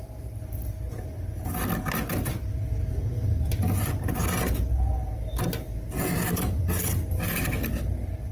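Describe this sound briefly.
Metal fork scraping thick freezer frost, in bunches of short scratching strokes with pauses between.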